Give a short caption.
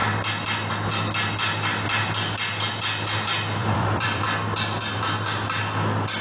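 Stick arc welding on a steel cart frame.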